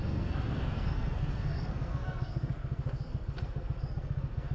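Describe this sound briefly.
Motorbike riding along a road, its engine running under a heavy, pulsing wind rumble on the microphone.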